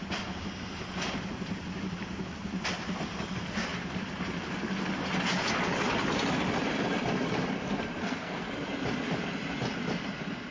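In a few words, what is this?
steam train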